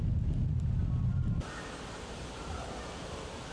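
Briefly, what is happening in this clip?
A shopping cart rolling across a hard store floor, a heavy low rumble.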